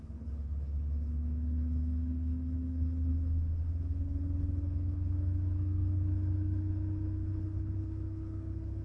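Embraer ERJ-135's Rolls-Royce AE 3007 turbofan spooling up during engine start, heard inside the cabin: a low rumble that swells about half a second in, under several tones that climb slowly in pitch.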